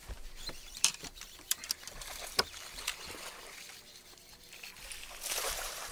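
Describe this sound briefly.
A bass splashing at the surface as it is scooped into a landing net.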